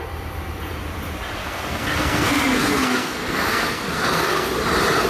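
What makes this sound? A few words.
train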